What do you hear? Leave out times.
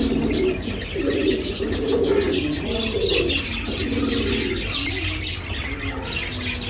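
Pigeons cooing over and over, with a steady chatter of high-pitched chirping.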